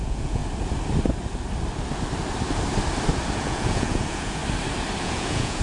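Atlantic surf breaking and washing up the beach, the hiss of the foam swelling about halfway through, with wind buffeting the microphone in a constant low rumble.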